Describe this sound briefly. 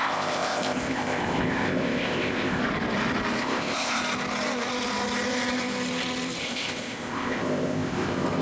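Several sports and GT race cars passing one after another at racing speed.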